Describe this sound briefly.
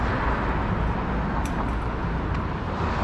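City street ambience: steady road traffic noise from passing cars.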